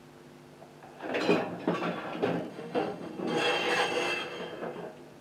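Scraping and rubbing of objects being handled on a workbench: several irregular strokes starting about a second in, the longest and loudest around three and a half seconds in.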